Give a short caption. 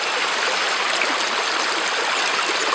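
Stream water running steadily, an even rushing hiss.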